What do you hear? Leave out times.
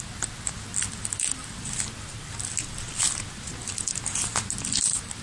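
Hands crushing and pulling apart a homemade pink 'clay cracking' figure made without clay: its dried crust gives irregular small crackles and crunches as it breaks over the soft filling.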